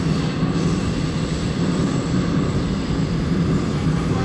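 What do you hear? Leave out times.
Seoul Subway Line 5 train running past fast as it enters an underground station: a loud, steady rumble of wheels and running gear.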